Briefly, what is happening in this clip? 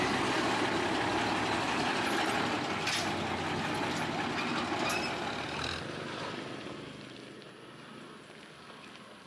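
Soviet ZIL-164 truck driving, its six-cylinder petrol engine running under broad road and rattle noise that changes over several shots.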